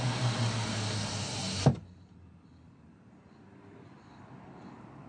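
A car engine running close by with street noise, then a sharp thump about one and a half seconds in as a car door is shut, after which the outside noise is cut off and it goes much quieter.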